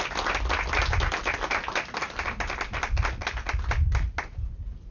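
Audience applauding, a dense patter of hand claps that thins out to a few last claps and dies away about four and a half seconds in.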